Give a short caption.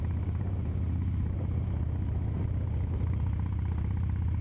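Harley-Davidson V-twin motorcycle engine running steadily while riding along a road, its low exhaust note loud throughout.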